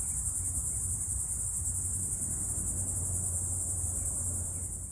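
Steady, high-pitched chorus of summer insects, a dense fast trill, with a low rumble underneath; it cuts off suddenly at the end.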